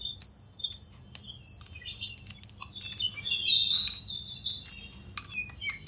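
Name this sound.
snack packet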